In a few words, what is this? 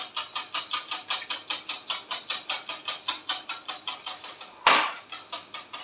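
spoon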